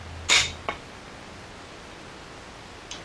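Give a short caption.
Flintknapping on Rainy Buttes stone: one sharp strike of a knapping tool on the stone.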